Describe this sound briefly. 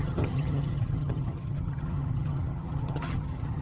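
Steady low rumble of wind buffeting the microphone.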